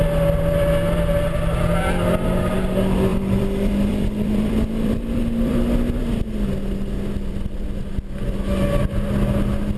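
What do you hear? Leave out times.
Renaultsport Clio Cup 200 race car's 2.0-litre four-cylinder engine pulling hard under load, heard from inside the cabin over road and wind noise.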